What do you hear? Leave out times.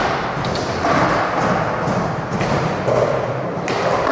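Skateboard wheels rolling on concrete and wooden ramps, with several sharp board clacks and thuds ringing out in a large hall.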